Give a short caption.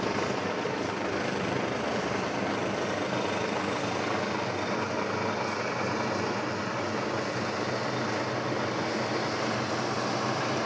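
Military helicopter flying low overhead on its approach to land.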